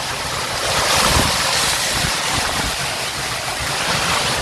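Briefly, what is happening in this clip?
Hurricane-force wind blowing across a sailboat's cockpit and rigging, buffeting the microphone in gusts.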